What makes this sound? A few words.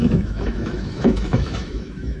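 wooden knocks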